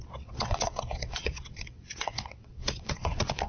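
Typing on a computer keyboard: a quick run of keystrokes with a brief pause about halfway through.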